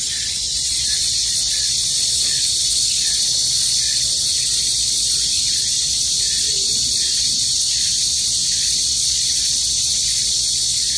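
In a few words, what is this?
insects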